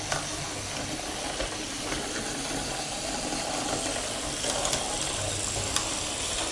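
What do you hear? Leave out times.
Small electric motor of an OO gauge model locomotive running with its train, a faint steady whirr with a few light clicks.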